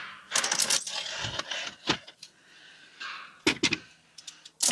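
Aluminium pole stands and a hinged plywood trap-door lid being handled: a handful of sharp knocks and clicks with light scraping between, two knocks close together past the middle.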